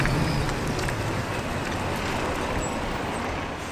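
Heavy-haulage truck towing an empty multi-axle lowbed trailer, its diesel engine fading away as the rig pulls off, leaving a rumble of road and traffic noise.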